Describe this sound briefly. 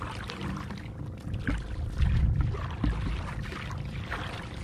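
Small outrigger canoe on calm sea.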